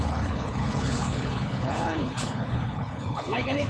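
Steady low rumble of road traffic passing close by, with brief snatches of voices.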